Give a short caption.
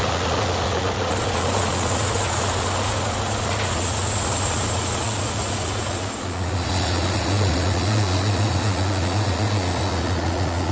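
Peterson 5900E horizontal wood grinder running, its heavy diesel engine droning steadily with a deep hum.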